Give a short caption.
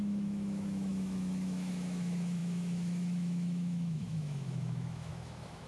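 Jet ski engine running hard at speed over a steady hiss of water and wind, its pitch sagging slowly.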